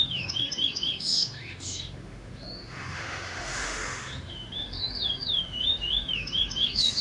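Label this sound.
songbird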